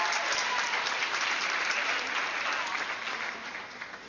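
Audience applauding in a hall, the clapping fading out near the end.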